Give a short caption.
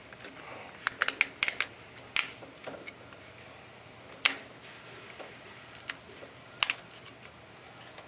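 Plastic cover being pushed onto a Rotopoint cabinet, its latches snapping into place: sharp plastic clicks and snaps, some single and some in quick clusters of two to four, spread at irregular intervals.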